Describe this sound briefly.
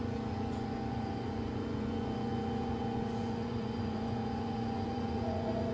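R46 subway train standing in the station with its doors open, its onboard equipment humming steadily with several unchanging tones.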